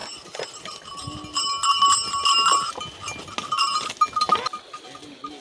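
Herd of goats walking along a stony path, bleating faintly, with scattered clicks and a faint high ringing in the middle.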